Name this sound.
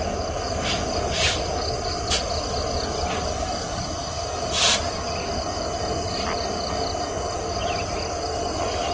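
insects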